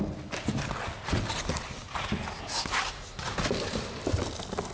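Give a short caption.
Parts and packing being handled and lifted out of a cardboard shipping box: irregular thuds and knocks against the cardboard, with short rustles of packing material.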